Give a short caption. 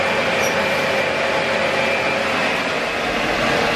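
Steady roar of a commercial gas range with its oven burners lit.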